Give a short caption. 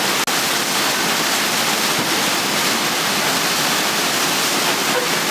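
Steady rushing of a muddy flash-flood torrent pouring through a street, with a faint steady engine hum from a JCB backhoe working in the flow underneath.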